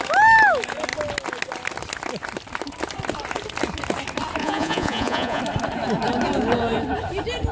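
Wedding guests clapping and cheering, with a short high whoop about half a second in. Talking and laughter join the clapping from about halfway.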